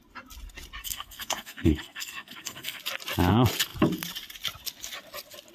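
A dog panting close to the microphone, amid faint crackling of dry leaf litter.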